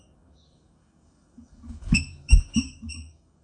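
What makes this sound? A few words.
bird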